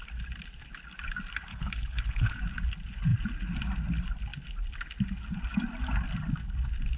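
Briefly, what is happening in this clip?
Water moving around a GoPro in its waterproof housing in choppy surf: an uneven low rumble with heavy thumps now and then, over a steady hiss and many faint scattered clicks.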